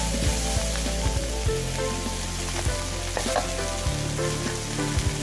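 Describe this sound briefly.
Chicken and long beans sizzling as they sauté in a hot wok, stirred with a wooden spatula.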